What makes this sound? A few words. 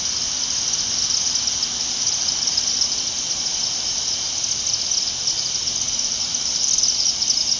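chimney swift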